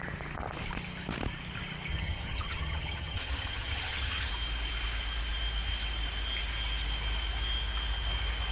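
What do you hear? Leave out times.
Forest insect chorus: a steady, high-pitched buzzing with a fine pulsing rhythm.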